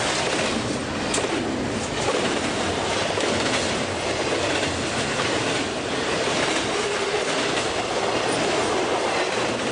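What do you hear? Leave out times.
CN diesel freight locomotive sounding its horn in two long blasts as it approaches, its engine rumbling underneath. As it passes, the steady clatter and rumble of double-stack container cars rolling over the rails takes over.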